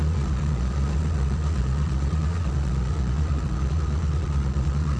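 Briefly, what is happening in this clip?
Passenger motorboat's engine droning steadily under way, with a fast, even throbbing beat.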